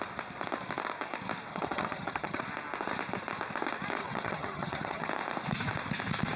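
A fireworks display: dense, rapid crackling from aerial shells and crackling stars. Several deeper booms of bursting shells come about five to six seconds in.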